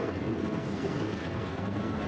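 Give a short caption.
Chiba New Town Railway 9100-series electric train passing close by, its cars rolling past with a steady rumble of wheels on the rails.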